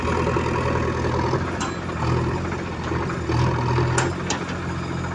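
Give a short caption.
Diesel engines of a JCB 3DX backhoe loader and a Sonalika tractor running steadily.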